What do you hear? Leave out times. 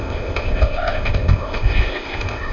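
Referee's whistle.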